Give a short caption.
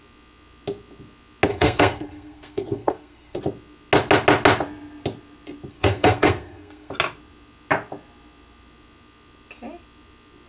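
Rawhide mallet striking a steel dapping punch, driving a small metal piece into a dapping block to dome it. The blows come in quick groups of three to five.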